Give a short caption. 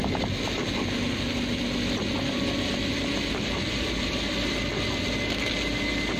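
Steady cabin noise of a car driving through heavy rain on a wet road: a low engine hum under a wash of tyre and rain noise.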